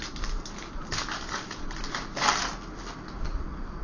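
Foil wrapper of a hockey card pack being torn open and crumpled: a run of irregular crinkling, crackling rustles.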